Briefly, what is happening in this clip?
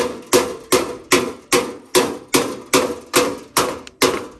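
Hammer blows on the steel sheet metal of a Power King garden tractor's body, worked against a dolly to straighten dents.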